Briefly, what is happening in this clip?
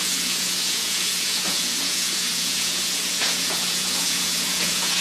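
Bacon and pan-sausage patties frying in a stainless steel skillet: a steady sizzle of hot fat, with a few sharp pops scattered through it.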